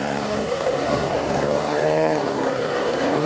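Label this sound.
RC plane engine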